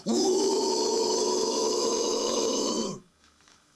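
A man's guttural death metal growl, unaccompanied, held steadily for about three seconds and cut off abruptly.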